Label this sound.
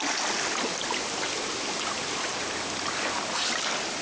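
fish splashing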